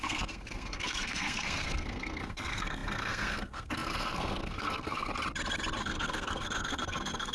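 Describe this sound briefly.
Jeweller's piercing saw cutting through silver sheet: quick back-and-forth rasping saw strokes, stopping briefly several times along the way.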